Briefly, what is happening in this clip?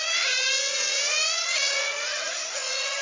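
Several radio-controlled model racing cars lapping the track, their small high-revving motors whining and repeatedly rising and falling in pitch as they accelerate and brake, several overlapping at once.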